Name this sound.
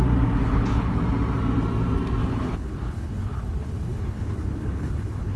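vehicle engine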